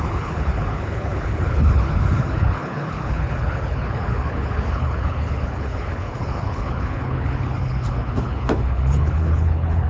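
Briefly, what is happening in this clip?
A steady low rumble of outdoor noise on the microphone.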